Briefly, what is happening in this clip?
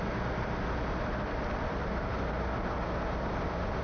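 A vehicle driving steadily: even, continuous engine and road noise with a faint steady hum.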